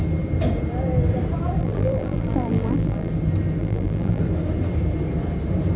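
Busy indoor market ambience: background voices of shoppers and vendors over a steady low hum. A few brief crinkles come from plastic produce bags being handled, near the start and again about three seconds in.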